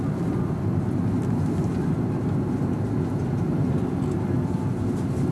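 Steady in-flight cabin noise of an Airbus A330-300 at cruise: an even, loud low rumble of engine and airflow noise with no change in pitch.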